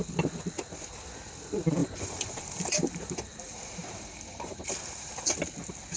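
Puris deep-frying in a wok of hot oil, with a faint sizzle and crackle. Scattered light clicks come from a steel skewer tapping the wok and the colander, the sharpest a little before three seconds in.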